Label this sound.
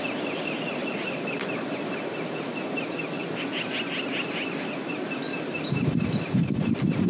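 nature ambience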